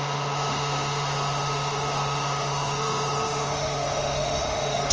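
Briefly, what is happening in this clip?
Small electric suction motor running steadily, drawing air and dust through a homemade plastic-bottle dust collector, with a constant hum and whine.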